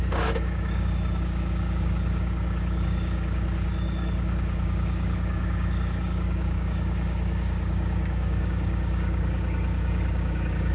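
A vehicle's engine idling steadily close by, with a brief clatter about half a second in.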